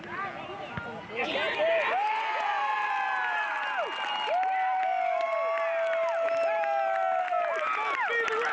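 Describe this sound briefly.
Spectators and players cheering and shouting for a goal.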